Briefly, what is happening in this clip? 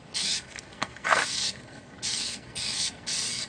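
Aerosol rattle can of orange spray paint hissing in a series of about eight short bursts, light strokes laying down a first dusting coat.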